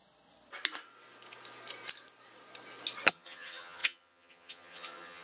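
Raw eggs being tapped and cracked open into a glass bowl: a few sharp clicks of shell on glass, the clearest about half a second in and again about three seconds in.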